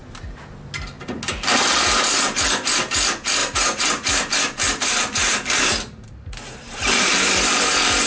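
DeWalt cordless driver running the bolts of a go-kart seat bracket in two bursts: a pulsing run of about four seconds starting about one and a half seconds in, then a steady burst of about a second and a half.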